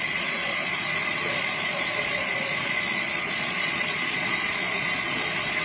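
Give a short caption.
Large vertical band saw ripping a teak log lengthwise: a steady loud whine and hiss from the blade cutting through the wood.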